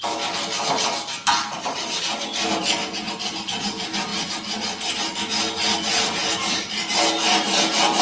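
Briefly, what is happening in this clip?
Rusty steel roof trusses being scrubbed by hand: fast rasping back-and-forth strokes in long runs, broken by a few short pauses.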